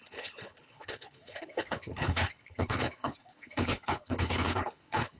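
Irregular knocks and clattering, with several loud thumps close together between about one and a half and four and a half seconds in.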